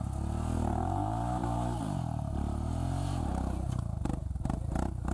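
Off-road motorcycle engine being ridden over rough ground, its revs rising and falling again and again as the throttle is worked. From about four seconds in, a run of sharp clattering knocks joins it.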